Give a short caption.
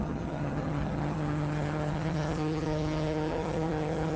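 A 1987 Porsche 924S race car's 2.5-litre four-cylinder engine pulling hard under acceleration.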